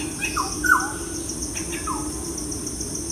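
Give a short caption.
Crickets trilling steadily in the background.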